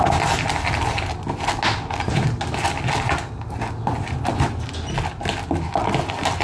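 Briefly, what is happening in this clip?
A plastic spoon stirring and scraping a dry, crumbly seed-and-paste canary rearing mix in a clear plastic tub.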